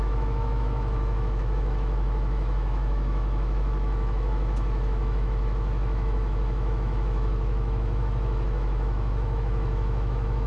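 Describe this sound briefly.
Kubota tractor's diesel engine running steadily under load, heard from inside the cab, with its PTO-driven orchard sprayer running.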